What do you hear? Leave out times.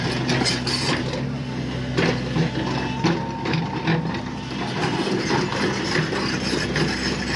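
Crawler excavator's diesel engine running steadily, with frequent metallic clanks and rattles.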